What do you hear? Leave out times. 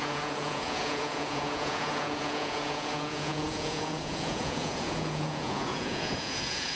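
C-2A Greyhound's twin turboprop engines running at high power on the carrier catapult, a loud steady propeller drone over a rushing roar.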